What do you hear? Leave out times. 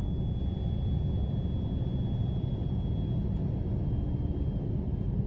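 Car engine at full throttle on a quarter-mile drag-strip pass, heard from inside the cabin: revs climb and drop back at each of several upshifts.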